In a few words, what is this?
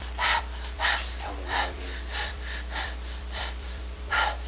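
breathing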